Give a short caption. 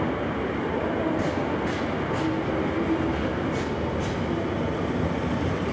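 DE15 Russell snowplough diesel locomotive train passing slowly at close range: a steady, loud rumble of engine and wheels, with scattered sharp clicks of the wheels over rail joints and points.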